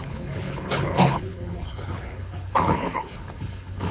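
A boy's throat sounds as water is poured into his open mouth from a steel tumbler, two short bursts about a second and about three seconds in, over a steady low hum. He swallows with difficulty, and the water sometimes catches in his throat.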